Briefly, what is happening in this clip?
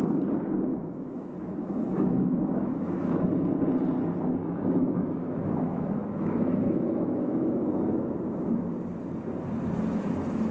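Churning water of a motor-driven whirlpool in a round floor basin: a continuous low rushing rumble that swells and dips a few times.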